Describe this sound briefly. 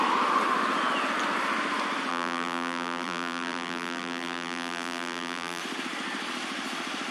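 Motorbike and road traffic noise.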